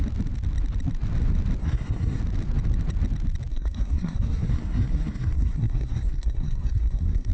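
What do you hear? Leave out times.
Strong wind buffeting the microphone, a heavy uneven rumble, with the faint steady drone of a twin-engine firefighting aircraft passing overhead.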